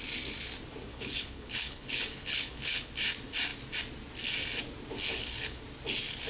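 LASSCo BBS-1 stainless steel safety razor with a Gillette Silver Blue blade rasping through lathered stubble in short strokes, with a quicker run of about seven strokes in the middle.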